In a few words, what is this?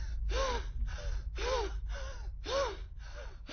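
breathing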